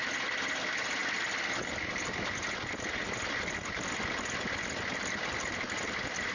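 Chevy 6.5 L V8 turbo diesel idling steadily, heard close up in the engine bay, with a steady high whine over the engine noise.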